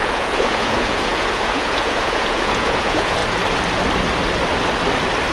대한민국 서울특별시 서초구 신원동 226-9 - Yeoeui-cheon Stream
Yeoeui-cheon, Stream Flowing
여의천, 물살